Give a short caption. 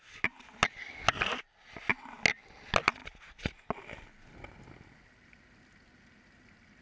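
GoPro camera tumbling in a washing machine drum: bouts of rapid knocking and clattering as it is thrown against the drum, with a quieter steady stretch between the two bouts.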